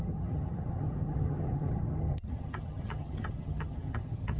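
Truck cab noise while driving: a steady low engine and road rumble. It cuts off abruptly about halfway, and after that a quieter engine runs with a regular light clicking, about two to three clicks a second.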